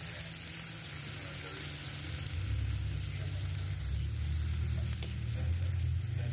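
Whole tomatoes, garlic and onion sizzling as they roast dry in a frying pan. Under it runs a loud low rumble, like an engine, that gets louder about two seconds in.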